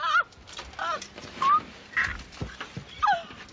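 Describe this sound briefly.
A woman whimpering and wailing in fear: short, high, wavering cries in quick succession.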